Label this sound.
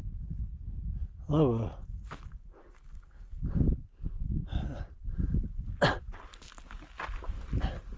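footsteps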